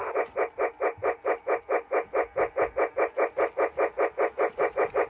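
Toy steam locomotive sound unit playing steady steam chuffs, about five a second, through a small speaker, starting about half a second in.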